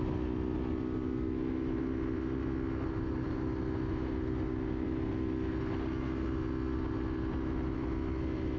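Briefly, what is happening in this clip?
Yamaha dirt bike engine running at a steady cruising speed on pavement.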